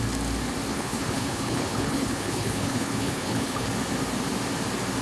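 CNC vertical mill running, with a 45-degree face mill facing off a 416 stainless steel blank under flood coolant: a steady hiss of coolant spray and cutting. A low machine hum drops away just after the start while the hiss carries on.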